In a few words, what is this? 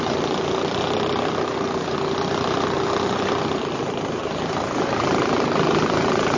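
outboard motor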